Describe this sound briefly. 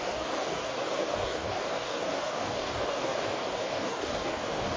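Shallow river rushing over rocks and small rapids: a steady hiss of running water whose tone changes abruptly a few times.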